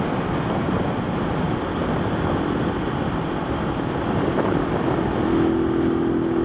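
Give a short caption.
Honda Twister motorcycle's single-cylinder engine cruising at steady throttle, with wind rushing over the microphone.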